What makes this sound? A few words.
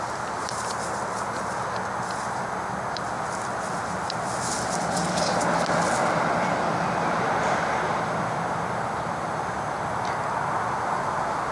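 ambient noise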